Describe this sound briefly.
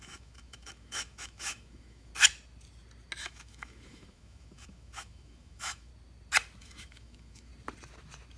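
Knife blade pulled through the slots of a Smith's Edge Pro pull-through sharpener in short, irregular scraping strokes.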